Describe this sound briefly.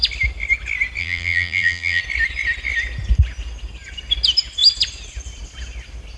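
Birds calling in open woodland.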